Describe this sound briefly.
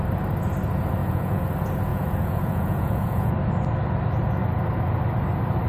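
Steady low rumble of a large river towboat's diesel engines pushing a barge tow, unchanging throughout.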